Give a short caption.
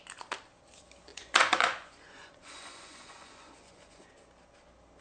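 Posca acrylic paint marker scribbling and rubbing on sketchbook paper, a soft scratchy sound with scattered small clicks as the markers are handled.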